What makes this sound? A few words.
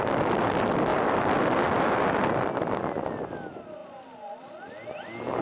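RC plane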